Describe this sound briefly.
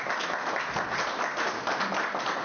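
Audience applauding.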